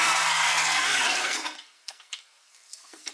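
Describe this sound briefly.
Kenwood stand mixer driving its food processor attachment, chopping frozen butter, flour and cold water into puff pastry dough.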